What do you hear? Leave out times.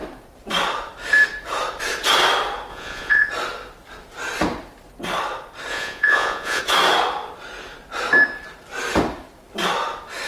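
Hard, rhythmic breathing of a man doing two-arm kettlebell jerks with two 20 kg kettlebells.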